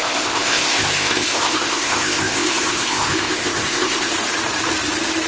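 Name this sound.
pouring water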